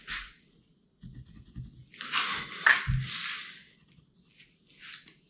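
Pencil marking a wooden stair board: a run of short scratchy strokes, loudest around the middle, with a dull knock on the wood just after them.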